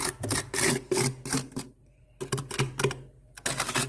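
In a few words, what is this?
frost scraping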